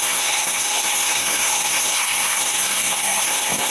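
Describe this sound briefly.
Sawmill band saw running steadily and cutting lengthwise through a log, a loud high-pitched whine and hiss. There are a few short knocks along the way.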